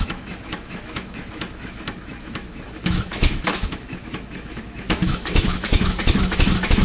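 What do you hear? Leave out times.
United 2.5 hp hit-and-miss engine running.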